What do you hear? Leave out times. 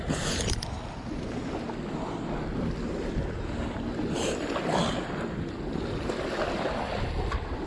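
Wind buffeting the microphone over small waves washing against a rocky shore, with scattered short clicks and knocks throughout.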